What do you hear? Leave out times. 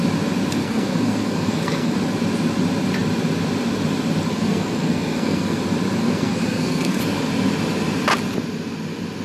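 Steady low rushing noise at the stove as a shrimp and potato stir-fry cooks in a frying pan. A few light knocks of a wooden spatula on the pan.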